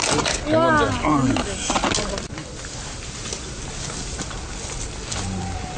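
Mountain bike on a granite rock ledge: a sharp knock just after the start and another, smaller click about two seconds in. A person gives a brief wordless call just after the first knock.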